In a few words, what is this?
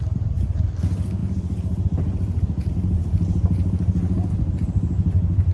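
vehicle engine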